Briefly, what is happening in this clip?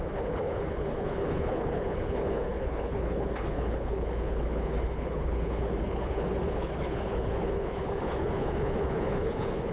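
Tokyo Metro 02 series subway car with Toshiba IGBT-VVVF traction control, heard running from inside the car: a whine from the traction equipment over the rumble of the wheels on the rails.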